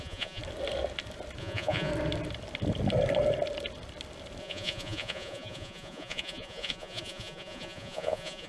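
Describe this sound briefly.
Underwater water noise as a snorkelling freediver swims and dives: sloshing and bubbling.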